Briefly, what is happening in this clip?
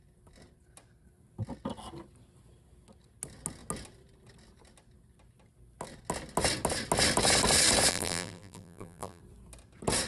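Hand tools working on a VW 01M/01P automatic transmission valve body while the pressure regulator valve is pushed in against its spring. Scattered metal clicks and taps.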